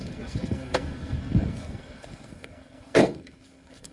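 Subaru Sambar mini truck idling with a steady low hum and small clicks and rattles, broken by one loud, sharp knock about three seconds in.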